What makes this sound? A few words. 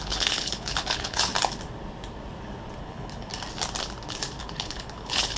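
plastic wrapper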